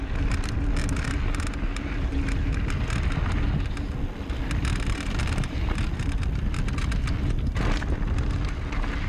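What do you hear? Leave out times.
Mountain bike ridden fast over a rocky dirt trail: wind rushing over the microphone and the tyres rolling on dirt and rock, with frequent short clatters from the bike over bumps. A steady hum runs through most of it.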